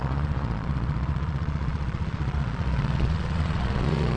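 Honda Innova 125's small single-cylinder four-stroke engine idling with a fast, even pulse. A higher engine note comes in about four seconds in.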